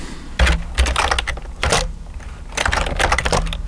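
Typing on a computer keyboard: scattered keystrokes with two louder key strikes in the first two seconds, then a quick run of keys near the end.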